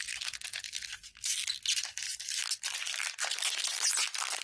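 Close-up crinkling and rustling of a Pokémon trading card booster pack being handled: the foil wrapper and cards scraping in a quick run of short bursts.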